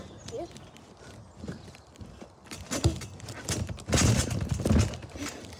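Trampoline mat thumping as a child bounces and lands on it, with three loud low thumps in the second half, about three, four and five seconds in.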